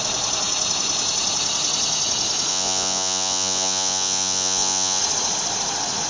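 Summer insect chorus: a high, rapidly pulsing buzz that swells and then eases off over several seconds.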